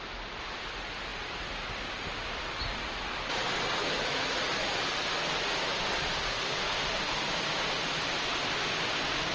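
Steady rushing of water cascading over rocks at a waterfall. It becomes louder and brighter after a cut about three seconds in.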